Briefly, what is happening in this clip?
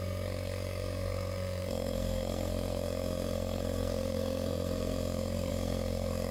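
Tesla tire repair kit's 12-volt electric air compressor running steadily while inflating a car tire.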